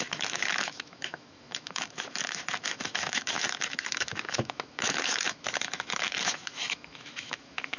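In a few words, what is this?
foil wrapper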